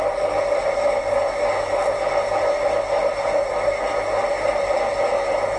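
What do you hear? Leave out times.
Mini lathe running with a steady motor and gear whine as its chuck spins an aluminium bar.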